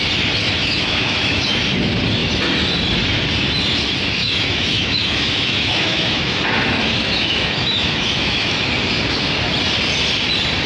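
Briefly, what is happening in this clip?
Many small birds chirping continuously, with a few short knocks now and then.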